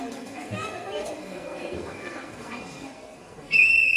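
Children and adults chattering, then near the end one loud, high, steady whistle blast about a second long.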